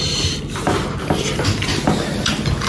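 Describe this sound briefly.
Dishes and utensils clinking and clattering at a meal table.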